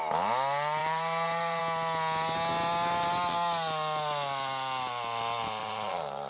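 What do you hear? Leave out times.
Stihl two-stroke chainsaw trimming timber logs, revving hard with the engine note rising and falling as the chain bites.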